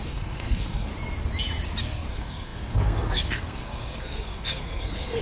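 Small birds chirping in short, scattered calls over a steady low outdoor rumble, with one low thump about two and a half seconds in.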